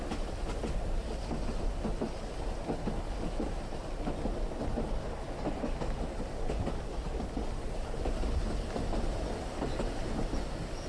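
Steady low rumbling noise with many scattered, irregular clicks and knocks.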